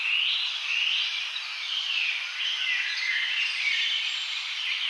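A run of short, high chirps, about one or two a second, from an edited-in nature ambience track with the low end cut away; it starts and stops abruptly.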